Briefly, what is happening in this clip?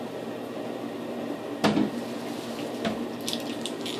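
A few sharp knocks and clicks.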